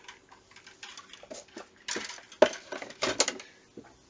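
Hands handling small items on a cutting mat at a modelling bench: irregular light clicks, taps and rustles, busiest from about two seconds in, over a faint steady hum.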